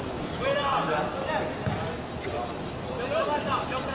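Football players shouting and calling to each other on the pitch, with a ball struck sharply once about two seconds in, over a steady high drone of cicadas.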